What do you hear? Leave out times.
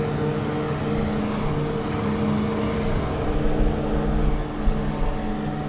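Self-propelled forage harvester chopping sweet corn: a steady hum and whine from its engine and cutterhead as it feeds the crop through and blows it into the wagon.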